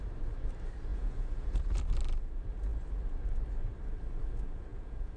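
Car cabin road noise while driving: a steady low rumble of tyres and engine. About one and a half seconds in there is a brief, sharper crackling noise.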